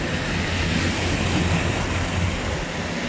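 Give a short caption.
Low, steady engine drone of passing ships over water washing and lapping, with wind buffeting the microphone.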